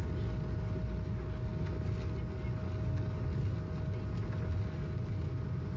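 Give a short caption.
Cabin noise of an Airbus A220-300 taxiing: steady running of its Pratt & Whitney PW1500G turbofan engines, a low rumble under a constant high whine, heard from inside the cabin.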